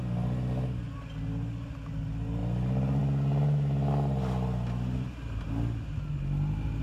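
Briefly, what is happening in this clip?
Toyota rock-crawler truck's 2.7-litre four-cylinder 3RZ-FE engine revving up and down under heavy load while climbing a steep rock slab in factory low range.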